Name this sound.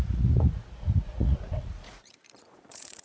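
wind, board handling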